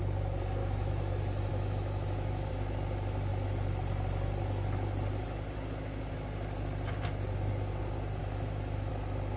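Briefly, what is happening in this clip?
JCB backhoe loader's diesel engine running steadily while the rear backhoe arm works.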